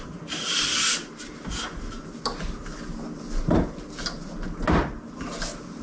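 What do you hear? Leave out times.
Steel plate being slid and shifted into a manual sheet-metal bending brake.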